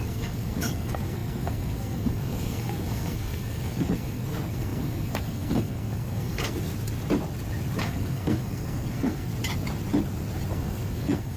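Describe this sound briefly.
Steady low hum at a dosa griddle station.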